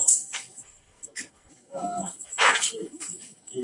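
Indistinct voices of people talking a little way from the microphone, with a brief hiss about two and a half seconds in.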